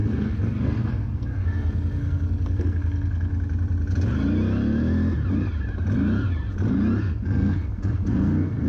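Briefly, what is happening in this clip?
Can-Am 6x6 ATV engine working at varying throttle, its pitch rising and falling repeatedly while pushing through dense brush, with many short knocks and rattles.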